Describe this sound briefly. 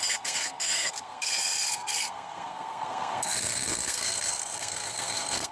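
Wood lathe running with a hand-held turning chisel cutting a spinning wooden spindle blank: a steady motor hum under hissing, scraping cuts that break off briefly and start again.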